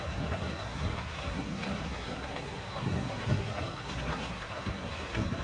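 Steady rushing noise aboard a pontoon boat under way: wind buffeting the microphone in uneven low rumbles, over the wash of water along the hull.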